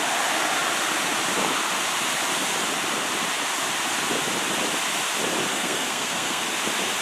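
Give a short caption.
Water pouring over a stone dam spillway, a steady, even rush.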